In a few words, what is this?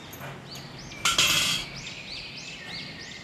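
spoon and pot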